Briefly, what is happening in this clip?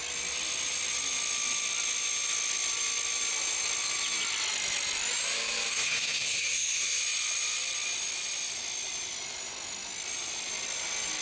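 CB100 micro electric RC helicopter in flight: a continuous high-pitched whine from its motor and rotor, the pitch drifting up and down with the throttle.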